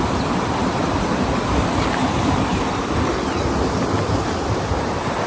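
Wind buffeting the phone's microphone: a steady rushing noise with a low rumble.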